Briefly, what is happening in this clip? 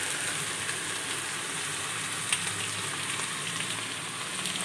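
Rice and split lentils sizzling steadily as they fry in a steel wok.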